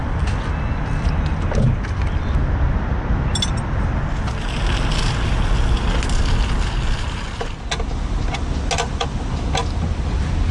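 A car door shuts with a single thump about two seconds in, over a steady low rumble. Later come a few light metallic clicks and clinks as a spanner works the bolts on a manta net's aluminium frame, most of them near the end.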